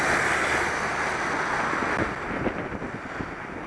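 Wind rushing over the microphone of a bicycle-mounted camera while riding along a road, loudest in the first couple of seconds and easing after, with a few light knocks and rattles from about two seconds in.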